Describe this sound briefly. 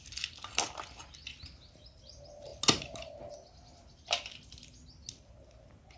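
A knife cracking and chopping freshwater snail shells on a wooden block, in irregular sharp knocks and clicks, with snail shells clinking and splashing into a metal bowl of water. The shells are being cut open so the snails can be cleaned and eaten.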